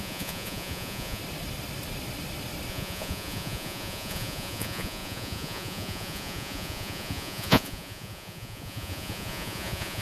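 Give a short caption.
Airbus A380 cabin noise while taxiing: a steady low rumble of the engines and airframe.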